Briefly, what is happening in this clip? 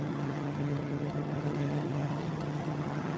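Truck engine running and tyre noise on the road, heard from inside the cab while driving, a steady low hum that swells a little now and then.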